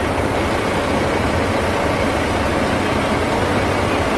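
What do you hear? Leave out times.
Fire-truck diesel engines running steadily on the flight line.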